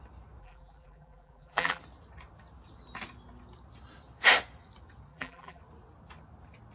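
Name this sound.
model engine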